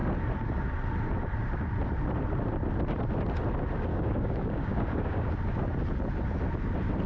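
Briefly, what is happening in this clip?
Wind rushing over the microphone of a camera carried on a racing track bike at speed, a loud, steady roar with a thin, steady high whine running through it.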